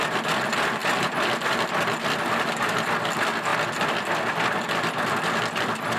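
Dog treadmill running steadily under a trotting Staffordshire bull terrier: a continuous mechanical running noise with fast, fine clicking throughout.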